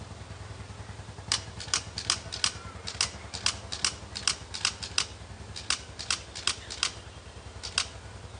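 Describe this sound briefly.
A lighter clicked over and over to light birthday candles.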